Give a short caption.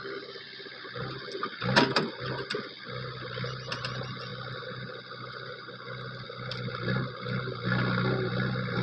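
JCB 3DX backhoe loader's diesel engine running steadily while the backhoe arm and bucket work a pile of cut pomegranate branches. Scattered cracks and snaps of branches sound over the engine.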